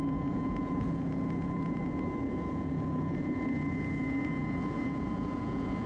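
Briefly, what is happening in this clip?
Airbus A321neo's turbofan engines spooling up to take-off thrust.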